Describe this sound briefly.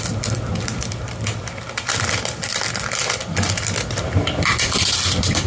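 Foil snack packet crinkling and tearing as it is handled and opened.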